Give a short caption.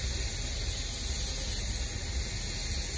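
Steady rumble and hiss of a long freight train's cars rolling slowly past.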